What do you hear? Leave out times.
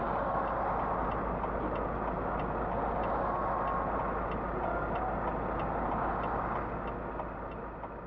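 Steady rumble of a running truck engine heard from the dashcam truck.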